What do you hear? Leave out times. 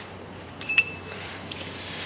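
Metal clicks and clinks of motorcycle clutch parts being handled as the pressure plate and its springs are taken off the clutch basket.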